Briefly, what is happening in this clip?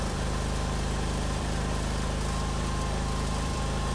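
Briggs & Stratton Vanguard 21 hp V-twin engine on a Steel Green sprayer-spreader running steadily at a constant speed.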